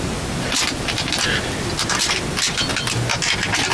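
Socket ratchet clicking in short runs as the intake manifold bolts on an LS 5.3L V8 are run down in sequence.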